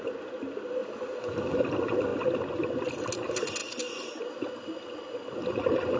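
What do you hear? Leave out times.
A scuba diver breathing through a regulator underwater.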